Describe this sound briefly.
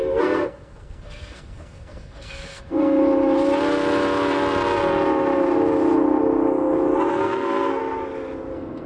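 Steam locomotive #4960's whistle, sounding several tones at once.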